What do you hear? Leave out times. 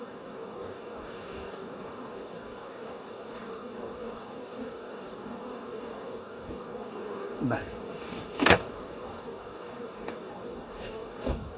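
Honeybees buzzing steadily around an open hive, with a few short knocks breaking in now and then.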